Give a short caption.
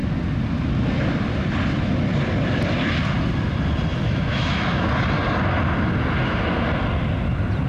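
Jet airliner engines running.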